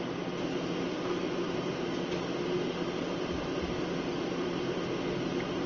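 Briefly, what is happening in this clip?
Steady fan noise: an even hiss with a faint low hum, unchanging throughout.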